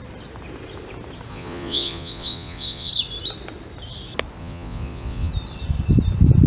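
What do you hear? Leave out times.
Several wild songbirds singing and calling over one another, a busy mix of high chirps and trills.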